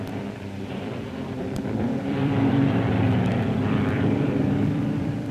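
Several sprint car engines running at racing speed as the pack comes by, growing louder about two seconds in.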